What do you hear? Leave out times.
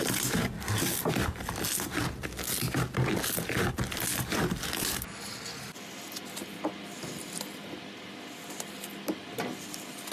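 Hands kneading and squeezing slime, making dense crackling and popping clicks.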